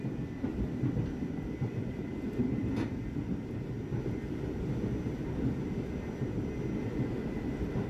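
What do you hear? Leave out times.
R44 subway car running along the Staten Island Railway, heard from inside: a steady rumble of wheels on rail, a faint steady high whine, and an occasional click from the track.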